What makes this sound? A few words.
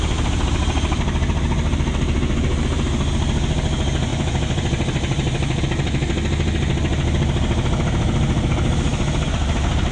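engine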